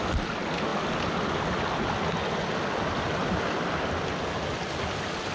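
Shallow mountain stream rushing steadily over rocks, with a single knock just under half a second in.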